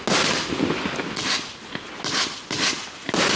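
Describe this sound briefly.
Emperor Fireworks 'Guerrilla Warfare' 103-shot firework cake firing continuously: shot after shot of launches and aerial bursts in rapid volleys.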